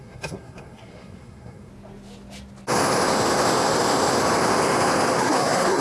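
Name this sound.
sanding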